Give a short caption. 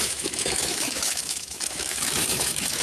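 Plastic bin bags and plastic-wrapped packaging rustling and crackling as hands rummage through a wheelie bin.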